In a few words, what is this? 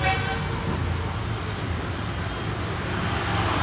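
traffic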